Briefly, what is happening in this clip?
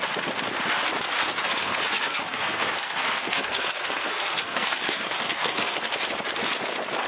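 Steady splashing and rushing of water against the hull of a small sailing dinghy under way: an even, crackling hiss that keeps up without a break.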